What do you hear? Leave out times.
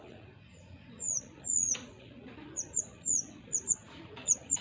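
Small minivet (mantenan mini) singing: thin, high-pitched whistled notes, each a quick curved slur, given in rapid groups of two to four again and again over a faint steady background hiss.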